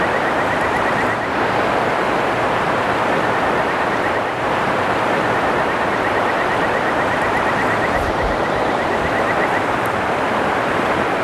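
Steady rushing of a mountain stream's current. A faint, rapid, high-pitched ticking comes and goes twice over it.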